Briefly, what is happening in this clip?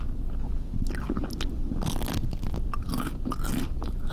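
Close-miked ASMR eating sounds: crunchy biting and chewing heard as irregular crisp clicks and crunches.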